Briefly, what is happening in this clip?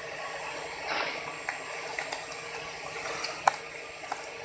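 Forced twin-screw feeder for a plastic extruder running: a steady mechanical hum with a hiss, and scattered sharp clicks.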